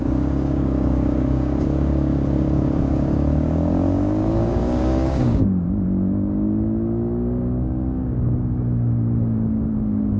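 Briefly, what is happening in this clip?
Cyclone RX3 motorcycle engine running at low revs, its pitch dipping and recovering as the bike pulls away slowly.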